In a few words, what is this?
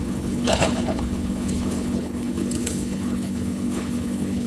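Lego bricks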